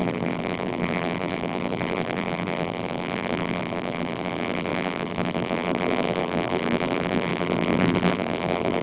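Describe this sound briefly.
PATCO Speedline electric rapid-transit train running at speed, heard from inside the front car.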